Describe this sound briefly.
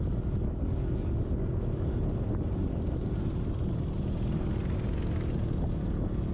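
ATV engine running steadily under way, its pitch wavering a little with the throttle.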